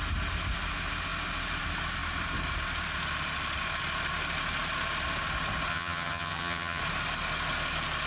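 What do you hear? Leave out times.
Tractor engine running steadily under load as it tows a heavy wagon, with a low, even drone.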